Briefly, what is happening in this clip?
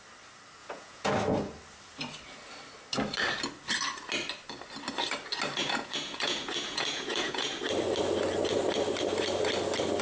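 Milk poured into a glass milk frother.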